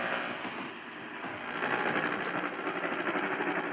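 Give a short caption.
AM radio tuned to a distant station, 1180 AM KERN, heard through the radio's speaker: a steady wash of static and interference as the signal fades out while the Emergency Alert System test comes in, leaving the broadcast barely audible.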